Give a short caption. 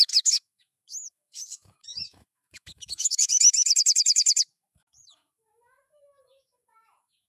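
Male olive-backed sunbird singing.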